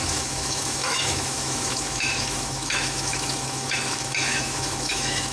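Diced onion sizzling as it goes into hot olive oil with frying ginger and garlic in an aluminium wok, with a slotted metal spatula scraping and clinking about once a second.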